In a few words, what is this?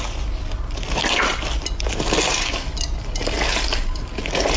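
slime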